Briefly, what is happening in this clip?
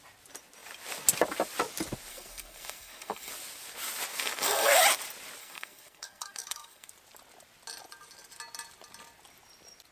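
Hand saw cutting wood in bouts of scraping strokes.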